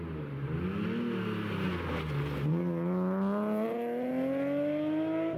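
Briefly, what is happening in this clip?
Rally car engine revving hard through the gears, its pitch climbing in long sweeps and dropping sharply on lifts and downshifts for the corners.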